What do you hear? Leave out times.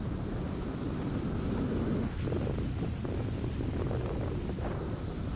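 Wind rushing over the microphone of a camera mounted on a hang glider in flight.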